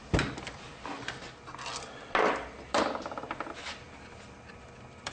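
Sharp plastic clicks and knocks from a laptop's top case being pried and lifted off its base as its snap clips let go. The loudest click comes about two seconds in, with a second sharp one just after.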